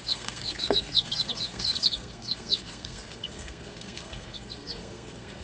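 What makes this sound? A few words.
chicks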